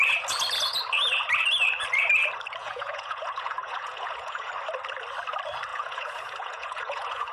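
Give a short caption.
Orange-headed thrush singing in five separate bouts of quick, varied high whistled phrases, over a steady background of running, trickling water.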